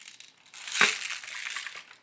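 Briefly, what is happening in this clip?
Plastic airsoft BBs rattling and spilling out of a spring airsoft AK in a run of scattered patters.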